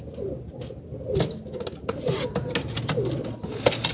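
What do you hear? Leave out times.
Domestic high flyer pigeons cooing again and again in short, rolling coos, the puffed-up male displaying to its mate.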